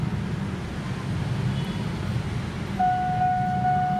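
KRL electric commuter train running in along the track with a steady low rumble. About three seconds in, a loud, steady, high-pitched warning tone starts and holds.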